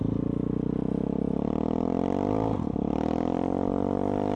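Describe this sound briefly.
Lifan 150cc air-cooled single-cylinder pit bike engine accelerating up through the gears. Its pitch climbs in each gear and drops sharply at three upshifts.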